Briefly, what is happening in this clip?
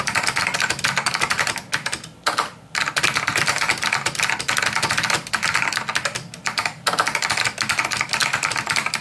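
Fast, continuous typing on a Dell AT101W keyboard fitted with Matias clicky switches (Matias housings on the original black Alps stems): a dense stream of clicky keystrokes.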